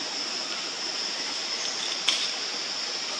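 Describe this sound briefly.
Steady high-pitched drone of a forest insect chorus.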